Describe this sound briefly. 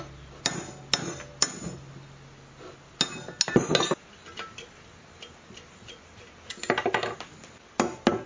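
Metal tools and engine parts clinking, tapping and knocking as a small air-cooled single-cylinder engine is taken apart by hand.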